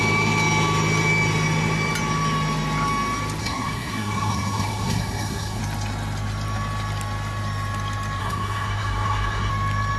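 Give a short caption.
Engine of a New Holland TR6.120 4x2 tractor running steadily under load while it pulls an Ünlü tillage implement through stubble, with a steady high whine over the engine hum.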